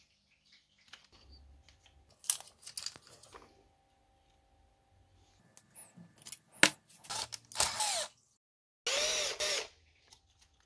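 Hands working on a metal RC car chassis: scattered clicks and knocks of metal parts being handled, one sharp knock a little past the middle, then two short rasping noises about a second apart.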